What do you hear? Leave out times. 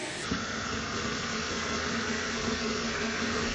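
Band sawmill running, its blade cutting lengthwise through a teak log with a steady, dense rasping hiss over the machine's hum.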